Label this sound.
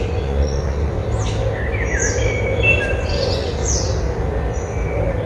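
birds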